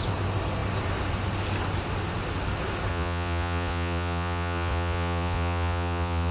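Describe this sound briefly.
Steady chorus of insects, a continuous high-pitched shrill buzz that does not let up, with a faint low hum underneath.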